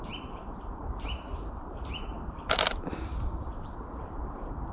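Common chaffinch giving a series of short, high calls, the bird agitated. About two seconds in, a Canon 90D DSLR shutter fires a brief burst of clicks, the loudest sound.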